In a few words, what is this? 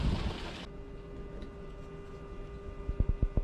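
bilge pump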